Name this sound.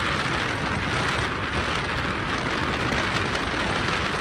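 car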